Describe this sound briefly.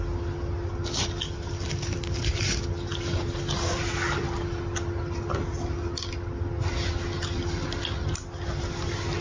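Close-miked chewing and biting of satay, grilled chicken and beef skewers in peanut sauce, with wet squishing mouth sounds and many sharp clicks, over a steady low hum.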